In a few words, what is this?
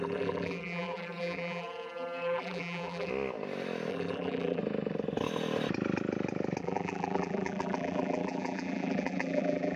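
chainsaw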